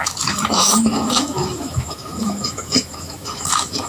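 Close-miked chewing of roast chicken and rice, with irregular wet smacks and clicks of the mouth.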